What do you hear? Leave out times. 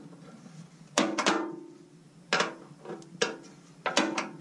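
Steel combination wrench clinking against the bolt heads and sheet-steel inspection panel of a wood chipper as the bolts are spun off, in irregular metallic clicks and clatters.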